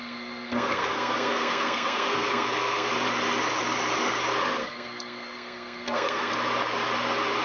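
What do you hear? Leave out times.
Milling machine running with a boring head cutting the starter bore in an aluminium adapter plate: a steady motor hum under the hiss of the cut.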